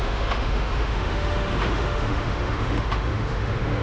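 Wind rushing over the microphone and road rumble while cycling along a busy road, with a light click repeating about every two-thirds of a second.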